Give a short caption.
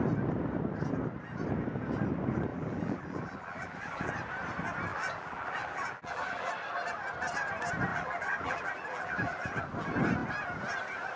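A large flock of geese flying overhead, honking continuously with many calls overlapping.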